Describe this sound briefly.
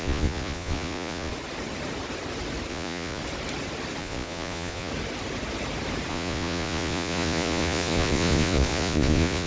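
Heavy storm rain and high wind through the trees as a steady rushing hiss.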